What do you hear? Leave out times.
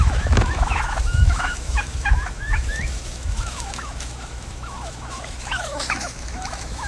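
A flock of wild turkeys calling as they feed.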